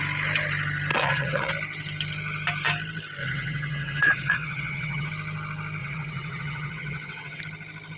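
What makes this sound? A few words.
metal pins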